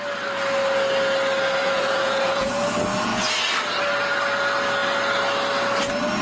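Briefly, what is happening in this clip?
SHARP EC-KP7F-A vacuum cleaner running at full suction, its motor tone rising and falling in pitch several times as a skirt is sucked onto the nozzle and pulled off it. A few short knocks and fabric rustles come through over the motor.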